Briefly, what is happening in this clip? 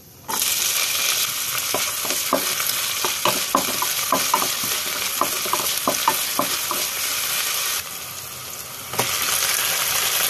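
Tomatoes, onion, green chillies, garlic and cashews sizzling in hot oil in a kadai.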